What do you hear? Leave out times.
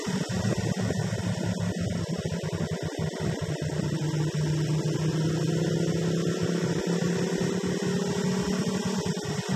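Motorcycle engine running at a steady cruise, a low even drone.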